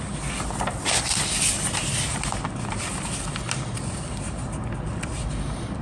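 Pages of a paper instruction booklet being handled and turned by hand: a rustle of paper, then a louder crackling rustle with a few sharp ticks about one to two seconds in, and one more tick a little later.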